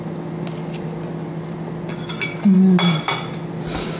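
A metal fork clinking against a plate a few times, each clink ringing briefly; three sharp clinks come close together between about two and a half and three and a half seconds in.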